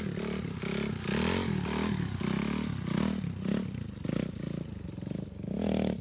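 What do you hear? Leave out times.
A monster truck's engine running and revving, its pitch rising and falling.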